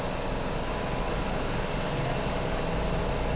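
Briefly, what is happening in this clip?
Steady background noise with a low, wavering hum, like distant road traffic.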